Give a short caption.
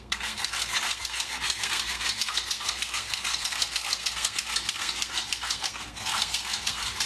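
Kitchen knife being sharpened.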